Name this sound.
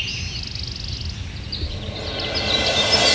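birds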